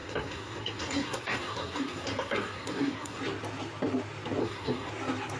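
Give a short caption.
Wooden spatula stirring thick tomato masala in a nonstick kadhai, with irregular light clicks and taps as it knocks and scrapes against the pan.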